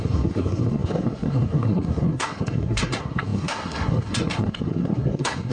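Rifle shots at a shooting match: three sharp, loud cracks spaced one to two seconds apart starting about two seconds in, with fainter shots between them. Heavy wind rumble on the microphone runs underneath.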